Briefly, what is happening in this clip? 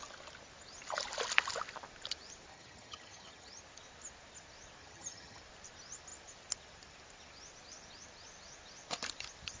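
Bare feet wading through shallow muddy water, a slosh with each step.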